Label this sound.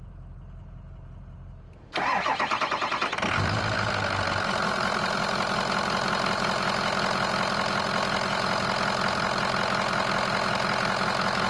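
diesel engine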